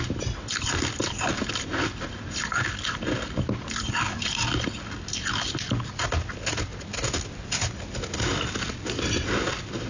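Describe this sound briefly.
Close-miked biting and chewing of ice coated in matcha powder: a dense run of crisp crunches and crackles as the ice breaks between the teeth.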